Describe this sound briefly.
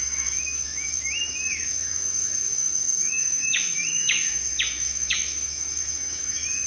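Forest ambience: birds repeating short chirping phrases over a steady high-pitched insect drone.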